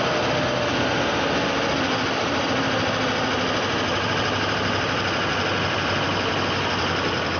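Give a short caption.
Medium-duty rollback tow truck's engine running hard under load, with a loud rushing noise and revs that rise and fall now and then, as the stuck truck tries to drive out.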